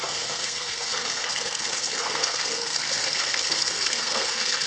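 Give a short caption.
Hot-spring water running from a wooden spout into an open-air rock bath.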